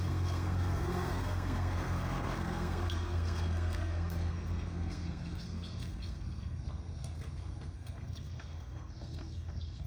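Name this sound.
birds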